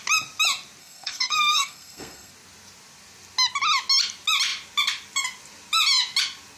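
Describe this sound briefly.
A dog's squeaky toy ball squeaking in quick runs as the dog bites down on it. There are two bursts of rapid squeaks.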